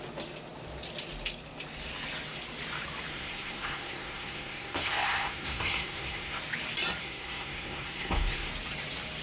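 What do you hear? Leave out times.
Tap water running and splashing onto a wooden cutting board while a hand rinses and rubs the slimy skin of a pike conger.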